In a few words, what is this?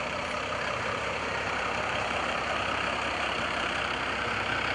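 military truck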